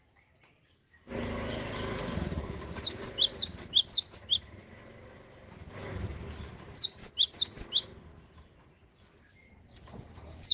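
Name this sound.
tit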